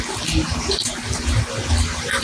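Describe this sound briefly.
Small dog chewing with its mouth open: soft, irregular wet smacking and clicking.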